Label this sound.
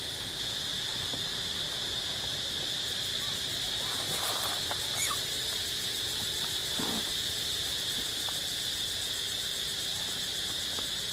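insects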